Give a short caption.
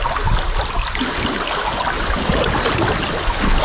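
Fast-flowing river rushing steadily, with wind buffeting the microphone.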